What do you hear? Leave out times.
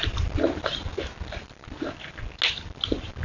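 White slate pencils being bitten and chewed.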